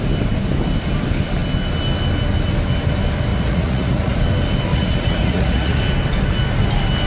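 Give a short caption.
Steady low rumble with a faint, steady high whine: the running noise of a ship at sea, heard on its open deck.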